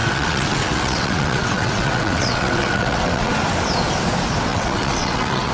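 Beach ambience: a steady low rush, with a short, high chirp falling in pitch that repeats about every second and a half.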